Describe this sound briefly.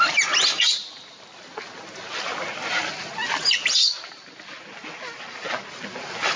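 Baby macaque screaming in distress.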